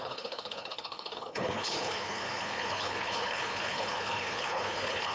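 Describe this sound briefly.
Washing machine taking in water: a steady rush of water with a low hum.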